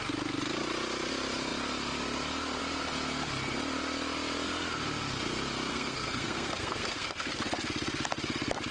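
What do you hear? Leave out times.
Husqvarna TC450 four-stroke single-cylinder dirt bike engine running while ridden along a trail, its revs rising and falling with the throttle.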